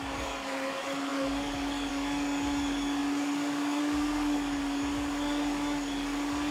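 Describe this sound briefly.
Kitchen blender running steadily, mixing a thick pie batter of eggs, milk, oil and flour until smooth.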